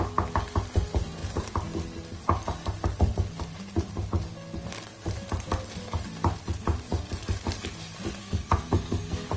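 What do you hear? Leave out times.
Scrambled eggs sizzling in a non-stick frying pan while a wooden slotted spatula stirs and scrapes them against the pan in quick, repeated strokes.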